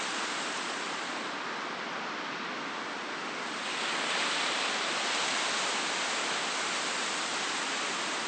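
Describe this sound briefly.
Ocean surf breaking on a sand beach.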